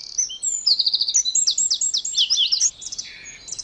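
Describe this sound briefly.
Several songbirds singing.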